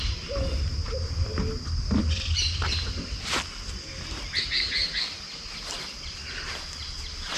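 Birds chirping in short bursts over a steady high insect hum, with a low rumble in the first half.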